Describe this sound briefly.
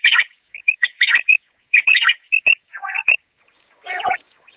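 Common quail calling.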